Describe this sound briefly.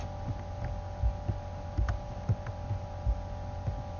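Steady electrical hum with a few fixed tones, under irregular soft clicks and low knocks from a computer keyboard and mouse being worked.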